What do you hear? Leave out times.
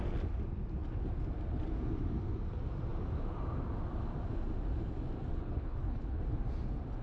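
Wind buffeting the microphone of a bicycle-mounted action camera while riding: a steady, heavy rumble.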